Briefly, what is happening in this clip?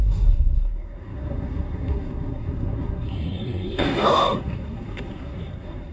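Car collision at a junction ahead of the recording car.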